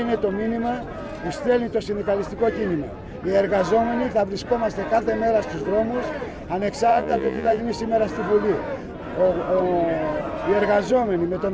Athens. Interview with trade unionists - 06.05.2010
Ilias Vrettakos, assistant chairman, ADEDY.
Jiorgos Gabriilidis, assistent chairman, GESAE.
Ελλάδα, European Union, 11 May 2010, ~13:00